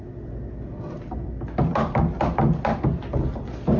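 A kitchen utensil knocking and clicking in a plastic pitcher of agua de jamaica: several short, sharp knocks close together about two seconds in.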